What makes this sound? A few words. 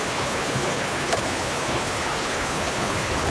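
stream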